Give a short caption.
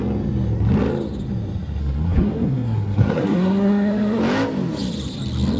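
Commodore's LS3 V8 being revved hard in repeated blips during a burnout.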